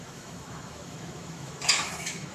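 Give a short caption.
Metal kitchenware clattering.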